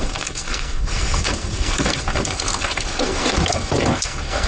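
Irregular knocks, clunks and rattles on an aluminum boat hull and its fittings as gear and a person shift about, over a steady low rumble.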